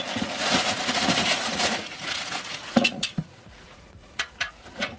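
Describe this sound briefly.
Cardboard box being opened and brown kraft packing paper crumpled and pulled out: bouts of loud rustling and crinkling, with scattered knocks of cardboard and panels.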